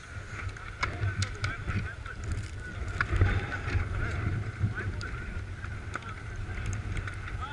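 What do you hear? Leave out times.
Wind rumbling on a head-mounted camera's microphone, with faint distant voices and a few isolated clicks.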